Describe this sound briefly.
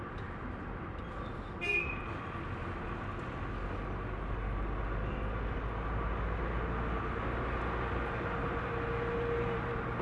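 Steady engine and road noise from inside a moving vehicle in traffic.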